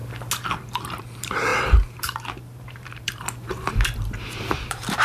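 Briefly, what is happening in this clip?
Close-miked mouth sounds of someone eating a Dairy Queen M&M Blizzard by the spoonful: wet chewing and smacking, with irregular crunches of candy pieces.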